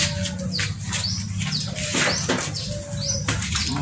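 Birds chirping in many short, quick calls, with a steady low hum underneath.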